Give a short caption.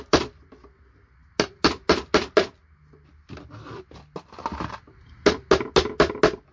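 Hammer striking a chisel held against a circuit board, knocking IC chips off. Sharp metallic taps come in four quick bursts of about five strikes each, with short pauses between.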